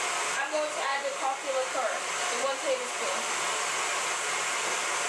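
KitchenAid stand mixer running steadily, whipping heavy cream with sugar and vanilla in a stainless steel bowl; the cream is nearly at the stiff peak stage.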